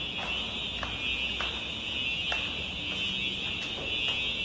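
A building fire alarm sounding continuously as a steady, high, unbroken ringing that signals an evacuation. A few scattered footsteps tap on the concrete stairs.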